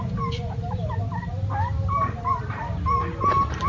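Puppy whimpering: a quick string of short, high-pitched cries, about three a second, over a steady low rumble.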